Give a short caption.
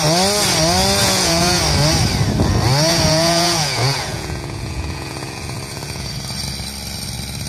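Husqvarna 346XP two-stroke chainsaw.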